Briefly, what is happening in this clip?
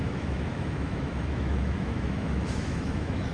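Steady city traffic noise from a congested multi-lane road: a low, continuous rumble of engines and tyres, with a few faint horn toots.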